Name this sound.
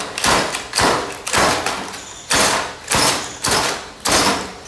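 ferro rod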